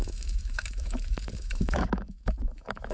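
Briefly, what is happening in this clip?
Muffled underwater water noise, heard through an underwater camera's housing as a diver swims.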